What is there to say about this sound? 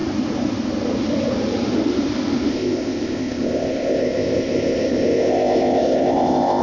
Soundscapes > Nature
Ocean sounds on a windy day in East London,South Africa.